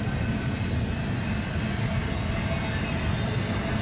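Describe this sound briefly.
Freight trains rolling past on double track, a steady rumble of wheels and cars.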